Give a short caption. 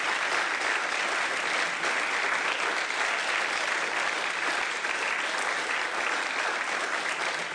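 Audience applause.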